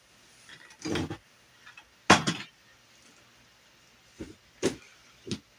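About five short knocks and clatters of things being handled while an eyeshadow palette is fetched, the loudest a little over two seconds in.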